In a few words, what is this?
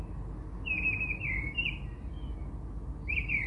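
bird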